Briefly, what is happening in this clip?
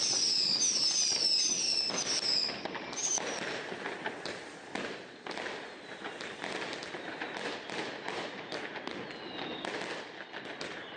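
New Year's Eve fireworks going off: a continuous run of bangs and crackling.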